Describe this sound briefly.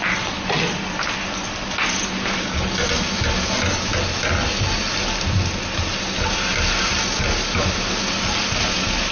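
Sliced garlic and green chillies sizzling in a little oil in a nonstick frying pan, stirred with a silicone spatula that scrapes and knocks against the pan.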